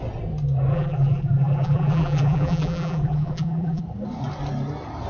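Moving chase vehicle in strong wind: a steady rumble of wind and road noise, with a low steady hum from about half a second in until about four seconds in, and a few sharp ticks.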